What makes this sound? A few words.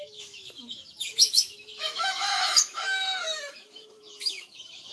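rooster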